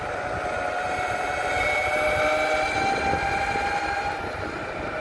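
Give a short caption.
SYL-08 V3 electric mountainboard's motors whining while riding, the whine falling in pitch as the board slows to a stop.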